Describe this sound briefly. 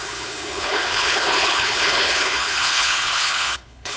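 PS-267 airbrush hissing as it sprays gray paint onto a plastic model hull.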